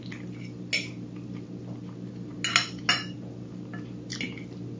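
A metal fork lightly clinking and scraping against a dinner plate: about five short taps spread over near silence.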